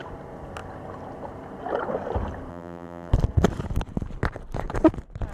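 Kayak paddling: a steady wash of water with paddle strokes, then a run of loud knocks and splashes in the second half, likely the paddle and the handheld camera bumping against the kayak.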